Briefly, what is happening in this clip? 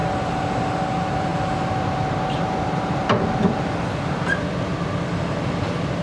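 Railway traverser running with a Moto 94 electric freight car aboard: a steady mechanical hum with a low drone and a couple of held tones.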